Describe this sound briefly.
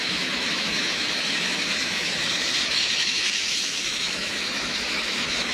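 Several battery-powered Plarail toy trains running together on plastic track: a steady high whirring of small motors and gears with the rattle of plastic wheels on the rails.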